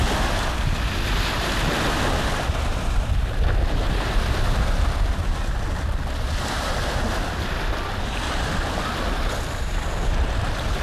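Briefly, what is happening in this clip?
Rubbing and rustling of the cross-stitch fabric and the hands handling it close to the microphone, a rough rushing noise with a low rumble.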